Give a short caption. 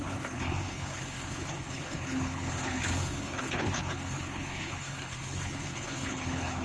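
JCB 3DX Eco backhoe loader's diesel engine running steadily as the backhoe digs into soil.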